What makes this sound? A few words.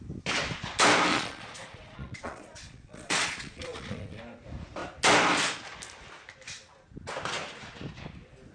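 rifle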